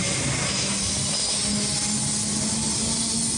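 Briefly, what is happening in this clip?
ScotRail electric multiple unit pulling away.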